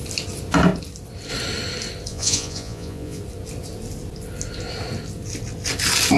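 A knife set down on a wooden chopping board with one sharp knock, among faint wet squishing of raw fish being handled. Near the end, a tearing rustle as the skin of a raw sole is pulled off the flesh by hand.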